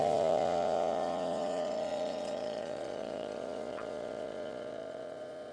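ARB 12-volt electric air compressor switching on suddenly and running steadily to air up the tires. Its level eases off a little as it runs.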